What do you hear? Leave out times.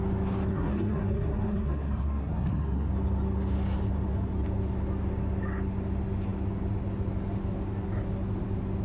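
Heavy diesel fire truck engine idling with a steady, even low hum.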